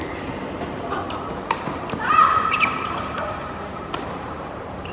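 Badminton rally: three sharp racket hits on the shuttlecock, near the start, about a second and a half later and again about four seconds in. Between the hits come short squeaks, which are most likely court shoes on the sports floor.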